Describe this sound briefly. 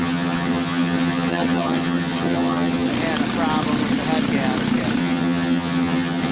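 1957 West Bend 7.5 hp two-cylinder two-stroke outboard running steadily at low speed in a test tank, its propeller churning the water, just after its head gasket and broken head bolts were repaired.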